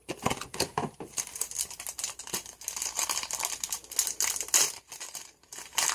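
Foil football-card pack being torn open and crinkled in the hands: a dense run of crackles, with a short pause near the end.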